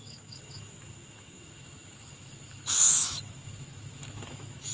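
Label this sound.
owl chick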